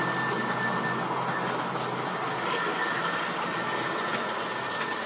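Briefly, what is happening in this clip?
Model railway train running on the track.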